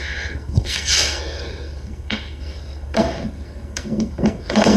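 Handling noise and a few sharp clicks and knocks on a solar LED floodlight's plastic housing, spaced about a second apart with a quick cluster near the end, as the lamp is handled to switch it off.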